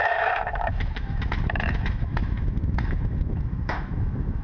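Steady low rumble of wind and handling noise on a gun-mounted action camera, with a brief pitched call in the first second. Scattered sharp clicks and knocks of gear run through it as the player moves, with one sharper crack near the end.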